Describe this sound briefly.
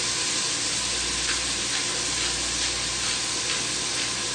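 Chopped onions, bell pepper and celery sizzling steadily in hot bacon fat in a stainless steel pot, with a few faint clicks.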